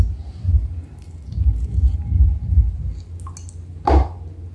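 A lime being squeezed by hand over a bowl: faint wet squishing with small clicks, and one sharper tap about four seconds in.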